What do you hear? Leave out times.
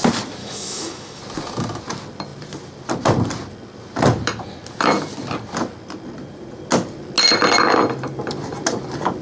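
A sliding door's damaged plastic wheel unit being pried out of the bottom of the door with a screw: scattered sharp knocks, clicks and scrapes.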